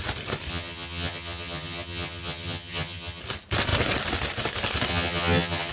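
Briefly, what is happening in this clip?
Rubber-powered ornithopter flapping in the hand: its clear plastic-film wings rustle and crinkle, and the bamboo frame and crank tick rapidly and unevenly. The flapping is slow, as the rubber motor is short of power.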